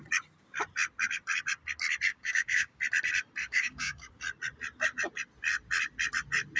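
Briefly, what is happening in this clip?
Caged birds calling.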